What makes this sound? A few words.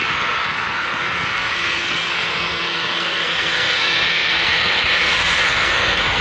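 jet engine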